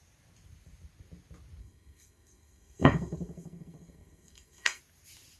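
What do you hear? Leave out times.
Plastic toy figures being handled on a board.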